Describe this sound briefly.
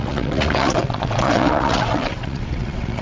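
A 4x4's engine running steadily on a rocky off-road trail.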